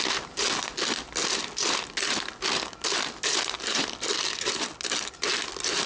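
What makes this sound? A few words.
dog kibble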